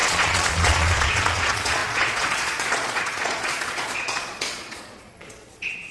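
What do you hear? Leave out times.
Small audience applauding in a hall.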